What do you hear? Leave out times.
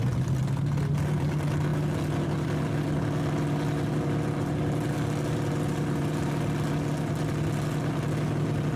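Two drag cars, a Fox-body Ford Mustang and a Chevy Nova.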